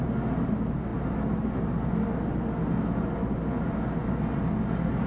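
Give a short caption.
Vehicle running steadily, heard from inside the cab: an even low rumble with no breaks or changes.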